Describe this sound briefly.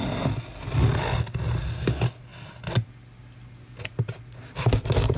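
A boxed set of aluminum valve covers being unpacked by hand: packaging torn and crinkled, with irregular scrapes and knocks as the parts are handled.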